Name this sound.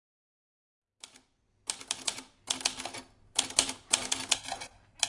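typewriter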